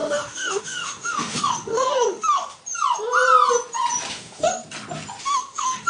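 A litter of six-week-old puppies whining and yelping, many short high calls overlapping several times a second.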